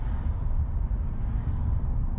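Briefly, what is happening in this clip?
Car driving through city traffic: a steady low engine and road rumble.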